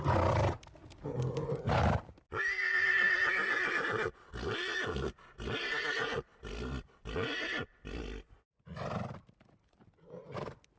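Horse whinnying: a long neigh begins about two seconds in and breaks into a stuttering run of shorter pulses. A few shorter sounds come before and after it.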